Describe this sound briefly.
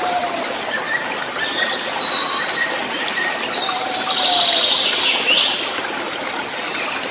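Several songbirds singing over a steady trickling stream.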